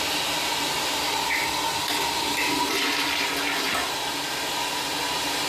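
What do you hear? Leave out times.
Toilet flushing.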